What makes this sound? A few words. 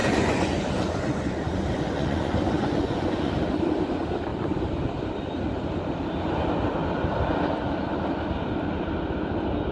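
freight train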